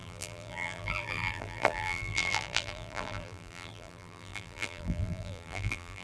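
A rooster crowing and chickens clucking, over sharp clicks and taps of plastic jars, lids and a scoop as granular peanut salt is packed into jars.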